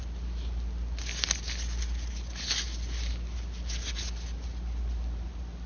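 Disposable plastic gloves crinkling and rustling in short bursts as gloved hands work a wire's spade connector onto a blower-motor run capacitor's terminal, over a steady low hum.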